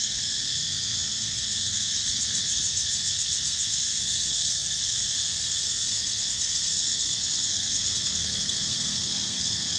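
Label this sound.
insects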